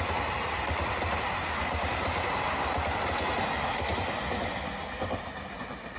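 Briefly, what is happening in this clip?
KiHa 283 series diesel express train passing through a station at speed.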